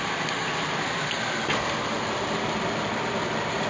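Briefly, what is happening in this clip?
Electric sump pump running steadily in its pit, pumping the water out, with a few light knocks.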